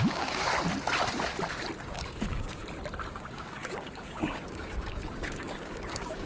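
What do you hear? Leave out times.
Rushing river water and rain, with wind buffeting the microphone.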